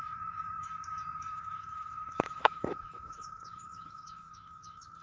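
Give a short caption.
Quick high bird chirps repeating over a steady, even insect drone.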